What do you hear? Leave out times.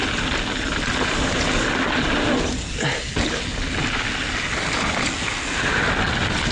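Mountain bike riding down a dirt and rock trail: continuous tyre noise on the ground with rattling from the bike, and a few sharp knocks. The noise drops out briefly a few times.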